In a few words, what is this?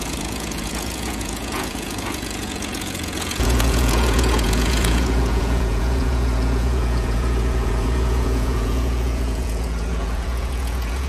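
bulldozer engine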